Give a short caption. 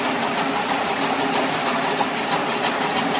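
Helical tomotherapy unit running during a 6 MV photon delivery.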